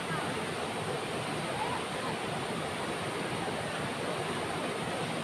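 Steady rush of a waterfall's cascade pouring over boulders into a pool, heard close up.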